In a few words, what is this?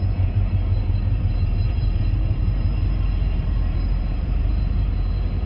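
freight train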